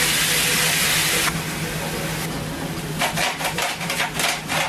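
Ground turkey sizzling in a hot frying pan, loud at first and dropping suddenly about one and a half seconds in. From about three seconds in, a seasoning shaker is shaken over the pan in a quick run of rattling shakes, over a steady low hum.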